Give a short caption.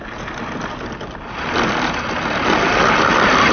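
A small RC car's electric motor running and revving, with gliding whines that rise and fall, broken by louder rushing bursts.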